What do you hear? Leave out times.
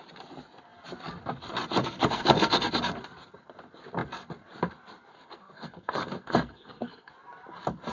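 Goats browsing and moving about: irregular rustling, crunching and scraping of dry leaves, with scattered sharp knocks.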